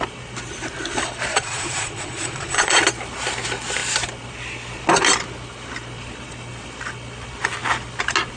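Tomshoo 750 ml titanium cup and its lid clinking and knocking as they are handled, pulled from a fabric sleeve and set on a wooden table: a few light clinks about two and a half seconds in, the loudest knock a little past halfway, and a few smaller ones near the end, with soft rustling of the sleeve between.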